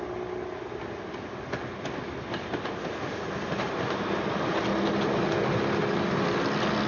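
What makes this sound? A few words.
diesel train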